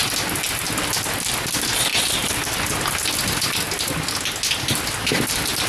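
Rain pattering on surfaces close by, with many small irregular ticks of drops over a steady hiss.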